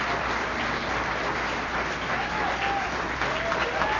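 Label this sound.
audience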